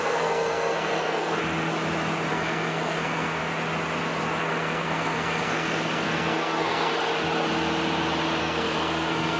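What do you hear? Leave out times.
Diesel engine of a 2007 Morbark Tornado 15 wood chipper running steadily.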